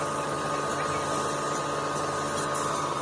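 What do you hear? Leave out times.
Compressed-air paint spray gun hissing steadily as it sprays, over a constant machine drone with a hum of several steady tones.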